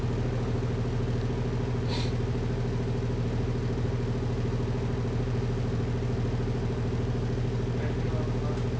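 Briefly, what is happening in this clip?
Loud, steady drone of a 2007 Orion VII diesel-electric hybrid bus heard from inside the cabin, from its Cummins ISB diesel engine and BAE HybriDrive system. It holds one unchanging low pitch with a few brief clicks and rattles.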